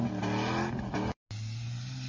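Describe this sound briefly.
A pickup's engine revving hard while it churns through sand.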